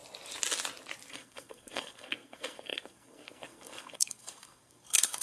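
Close-miked chewing of a mouthful of burrito, with soft, irregular crackly crunches. Near the end come several loud, sharp crunches as a crisp rolled blue tortilla chip is bitten.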